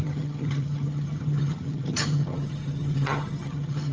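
Printed handouts being handled: a few short, sharp paper rustles, the loudest about two and three seconds in, over a steady low hum.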